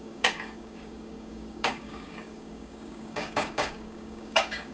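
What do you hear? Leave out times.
Dishes and cutlery being handled in a kitchen.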